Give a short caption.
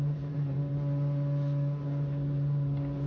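A high-pressure drain jetter running under pressure: a steady loud hum.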